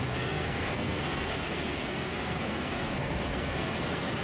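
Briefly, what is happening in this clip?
Wind buffeting the microphone over steady outdoor sea noise.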